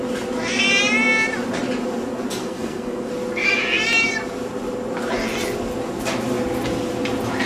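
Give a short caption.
Long-haired grey-and-white domestic cat meowing repeatedly: about four clear, drawn-out meows.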